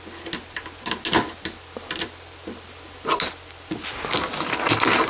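Irregular light metallic clicks and taps of a hex key turning a small screw into an aluminium track rail, with brief rustles of handling.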